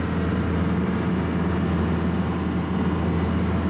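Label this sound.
boat engine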